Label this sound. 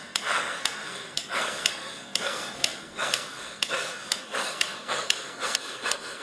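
percussive beat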